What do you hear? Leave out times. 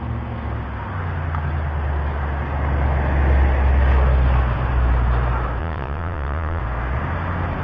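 A passing motor vehicle with a deep, booming low rumble that holds a few steady pitches and jumps between them.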